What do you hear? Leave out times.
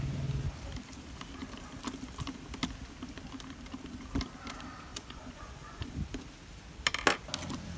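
Small plastic RC car parts clicking and tapping as they are handled and screwed together with a screwdriver on a wooden bench. The clicks are scattered.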